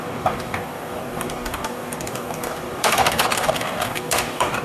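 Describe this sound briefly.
Typing on a computer keyboard in several short bursts of key clicks with pauses between them, over a faint steady hum.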